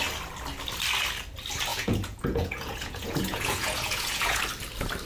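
Water poured from a plastic cup splashing into shallow bathwater, irregular and loudest about a second in.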